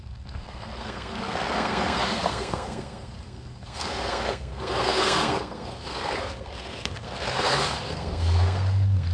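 Sponge squeezed by gloved hands in foamy detergent paste and suds: wet squelching and crackling foam. It comes in several swelling squeezes, the loudest about halfway through.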